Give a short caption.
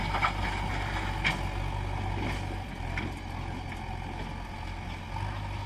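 JCB backhoe loader's diesel engine running steadily under load as it works its front bucket in soil. A few sharp knocks sound along the way.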